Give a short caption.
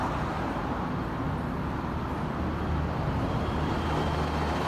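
Passing road traffic.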